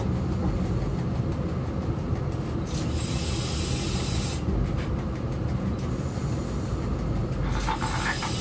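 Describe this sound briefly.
Diesel locomotive running steadily, heard from inside the driver's cab, with the engine's drone and track noise.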